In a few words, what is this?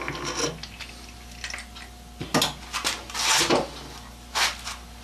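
hand drill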